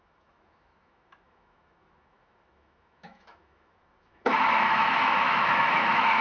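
A Nagema bowl cutter is switched on almost four and a half seconds in: its motor and spinning bowl start suddenly and run on with a loud, steady noise as it chops meat for gothaj sausage. Before that it is nearly quiet, with a few light knocks.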